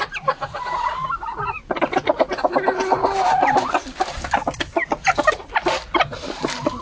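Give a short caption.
A flock of chickens, hens and roosters, clucking and calling on and off, with many quick clicks and taps among the calls.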